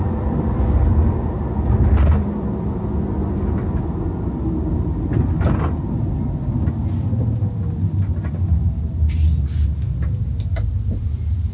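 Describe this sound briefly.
Tesla Model Y driving, an electric car with a steady low road and tyre rumble.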